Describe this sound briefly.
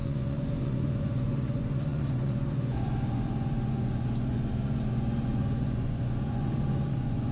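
John Deere tractor's diesel engine running steadily under load, driving a PTO-powered hay mower cutting grass.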